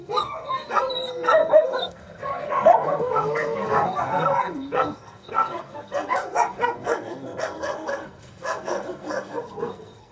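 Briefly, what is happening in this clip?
Wolves howling, yipping and whining together. A held howl opens.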